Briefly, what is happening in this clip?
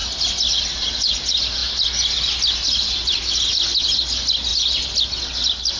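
Many small birds chirping and twittering together in a dense, continuous chorus.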